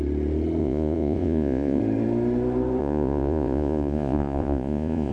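BMW S1000RR's inline-four engine pulling the bike along at low revs. Its pitch rises slowly for about three seconds, then eases back down.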